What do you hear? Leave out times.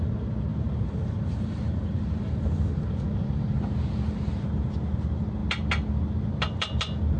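Hammer tapping on a truck's steel suspension and axle fittings: short metallic knocks in small groups of two or three, each ringing briefly, over a steady low hum. It is a tap test for loose parts: a clear ring like plain metal means a part is tight, while a loose one would sound tinnier and rattle.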